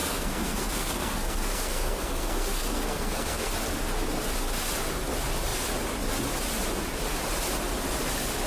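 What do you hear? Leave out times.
Shallow stream water rushing over stones in a narrow rock gorge, with a steady run of regular splashes from someone wading barefoot through it. A low rumble of wind on the microphone runs under it.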